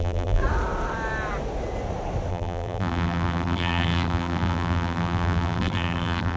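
Animal calls: three short calls with a bending pitch, about half a second in, a little past the middle and near the end, over a steady low rumble.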